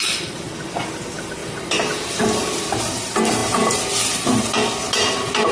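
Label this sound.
frying onion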